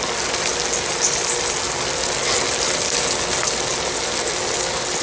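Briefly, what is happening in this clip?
Eggs and tuna frying in a pan: a steady sizzling hiss with scattered small pops and crackles.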